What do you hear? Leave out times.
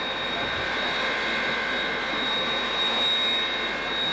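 Steam locomotive 934 standing at a platform with steam blowing off, a steady hiss.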